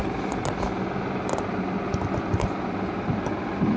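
Handling noise from a camera being picked up and moved: several sharp clicks and knocks in the first three seconds over quiet room noise.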